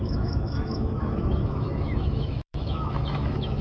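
Small birds chirping outdoors: a quick run of about five high chirps near the start and a few more near the end, over a steady low rumble. The sound cuts out for an instant about two-thirds of the way in.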